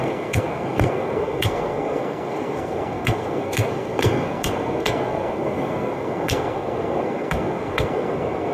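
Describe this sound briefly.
A wooden baton striking the spine of a Bark River Mini Aurora knife, driving the blade down through an upright stick of wood. There are about eighteen sharp knocks at an irregular pace, some in quick runs with pauses between.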